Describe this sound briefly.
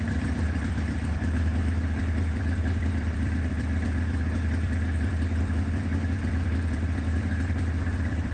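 A 1993 Harley-Davidson Sportster's air-cooled Evolution V-twin is cold-started on choke.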